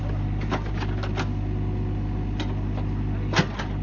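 Mini excavator's engine running steadily under load while the bucket digs into soil and stones, with sharp knocks and clatter of rock and bucket teeth; one louder knock about three and a half seconds in.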